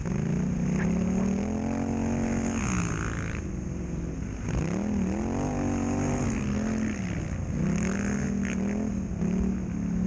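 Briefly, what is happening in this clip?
Polaris Scrambler XP1000 quad's parallel-twin engine revving up and down over and over as it is ridden.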